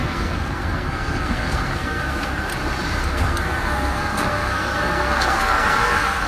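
Steady low background rumble with a faint hum. A few light clicks come from a precision screwdriver working the tiny screws of a phone's midframe.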